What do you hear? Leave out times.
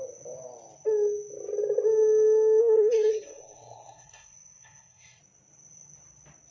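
Barbary dove (puter) cooing.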